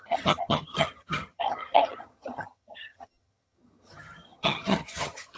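A man's sharp, forceful exhales and grunts while shadowboxing, one quick breath pushed out with each punch of a combination. They come in quick runs, one starting about half a second in and another near the end.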